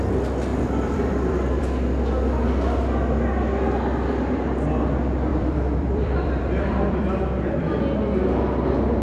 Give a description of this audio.
Hamburg, St.Pauli ALter Elbtunnel, a short walk downstairs, a few steps into the tunnel, then back and up with one of the larger elevators, (Sony PCM D50, Primo EM272)